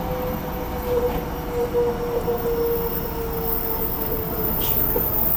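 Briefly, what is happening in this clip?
Cabin running noise of a Hankyu 9000 series electric train: a steady rumble of wheels on rail, with a faint whine from the Toshiba IGBT VVVF inverter and traction motors that drifts slightly lower in pitch.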